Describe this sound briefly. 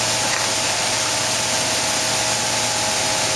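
Sunflower seed hulling line running: blowers, hullers and vibrating screens make a steady, loud machine noise dominated by a high hiss, with faint steady hums underneath.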